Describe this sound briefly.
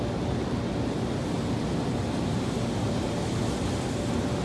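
Automatic car wash heard from inside the car: a steady rush of water spraying against the body and windows, with a faint machine hum underneath.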